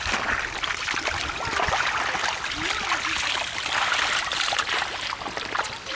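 Wet mud squelching and sloshing as several people wade through a drained pond and grope in the mud by hand, with many irregular wet splats and splashes.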